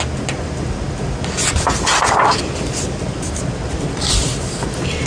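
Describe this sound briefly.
A colouring-book page being turned by hand.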